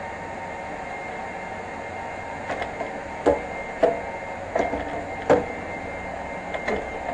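Several short, sharp knocks and taps, the two loudest about a third and two-thirds of the way in, over a steady background hiss.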